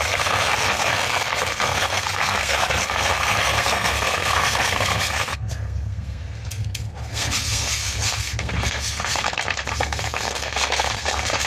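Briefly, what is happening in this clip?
Water lily seeds popping in a hot metal wok as they are stirred: a dense, steady crackle of many small pops.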